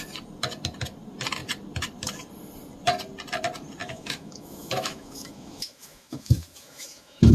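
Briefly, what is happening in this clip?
Scattered clicks, clinks and knocks of hand tools and small steel bicycle parts being worked on a workbench: a socket ratchet on the bolts of a sidepull brake caliper and on a crankset's chainring bolts.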